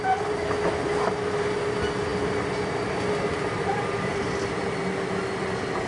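Running sound of a Kintetsu 6200 series electric commuter train under way. Steady rumble of wheels on rail carries a whine from the traction drive that sinks slightly in pitch.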